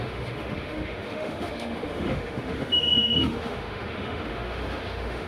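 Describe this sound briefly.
Mahindra Bolero pickup truck's engine running at low speed, heard from inside the cab.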